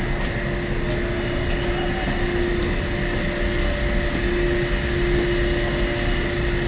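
Underground subway station ambience: a steady low rumble with a constant hum.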